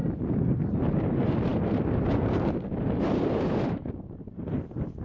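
Wind blowing across the camera microphone, loud and gusting, easing briefly about three and a half seconds in before picking up again.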